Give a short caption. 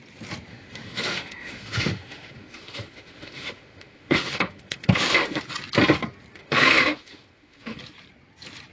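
A burning bundle of dry broom sticks crackling and scraping as it is moved over a fiberglass boat hull, in irregular short noisy bursts.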